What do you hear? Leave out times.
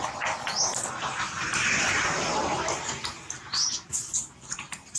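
A young long-tailed macaque chewing food, heard as irregular close clicks and smacks.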